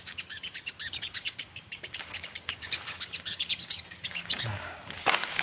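Small birds chirping in quick, high-pitched runs of short notes: sogon (sogok ontong) calls. Near the end, dry leaf litter rustles and crunches underfoot.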